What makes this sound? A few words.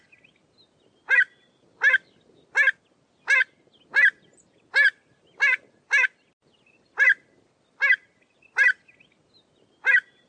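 avocet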